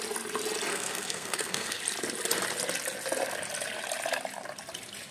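Water pouring from a long rubber glove into a plastic jug, a steady splashing stream as the glove is emptied after a leak test. It thins to a dribble and a few drips near the end.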